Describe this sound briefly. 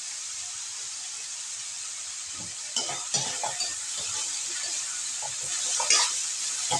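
Sliced bottle gourd sizzling in a metal wok over a gas flame, a steady high hiss, while it is stirred: scattered scrapes and clicks of the utensil against the wok at irregular moments.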